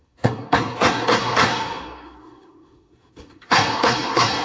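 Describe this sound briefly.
Hammer blows driving a metal wedge into the top of a new wooden handle set in a body hammer's head. There is one light tap.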